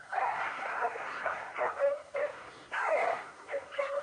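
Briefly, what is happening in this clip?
A pack of hounds giving tongue on a rabbit's trail, many dogs baying and yelping over one another almost without a break.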